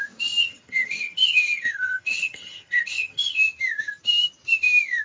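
Cockatiel whistling a run of short notes that slide up and down in pitch, with brief gaps between them.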